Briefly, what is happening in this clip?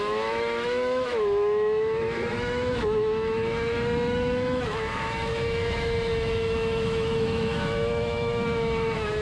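2007 Yamaha YZF-R6's inline-four engine at high revs on a track lap. It climbs through several quick upshifts and holds high along a straight.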